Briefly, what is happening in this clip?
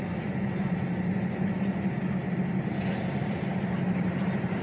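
Steady low engine rumble, unchanging and idling.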